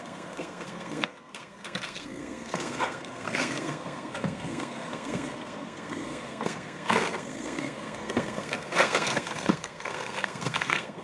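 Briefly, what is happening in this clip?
A boat's fibreglass hull cracking and splintering in many sharp snaps as it is crushed under a Komatsu wheel loader's bucket.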